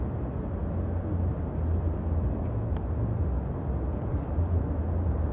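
Steady outdoor background noise: a low, fluctuating rumble under a soft hiss, with a few faint clicks.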